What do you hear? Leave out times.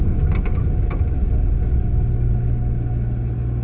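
Rally car engine and drivetrain heard from inside the stripped cabin: a low rumble with gravel ticking against the underside. It eases to a steady low engine note as the car slows.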